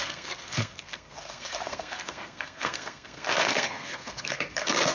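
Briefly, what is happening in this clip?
Clear plastic packaging bag crinkling and rustling as it is handled and opened, in short irregular bursts.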